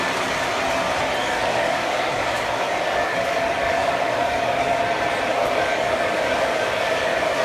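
Model trains running on the layout's track: a steady whir of electric locomotive motors and wheels rolling on rails, with a faint whine that holds steady and grows a little stronger about halfway through.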